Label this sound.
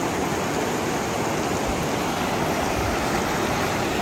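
river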